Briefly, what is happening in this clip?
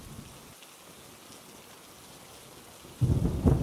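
Thunderstorm.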